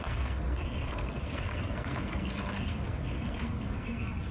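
Small fish being turned and rubbed by hand in a stainless steel bowl: irregular light clicks and wet taps against the metal, over a low steady rumble.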